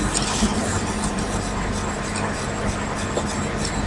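Room tone of a voice-over recording: a steady hiss with a faint low hum and a few faint ticks.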